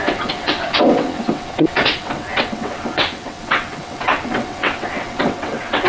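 Children clapping hands together in a rhythmic clapping game, about two sharp claps a second.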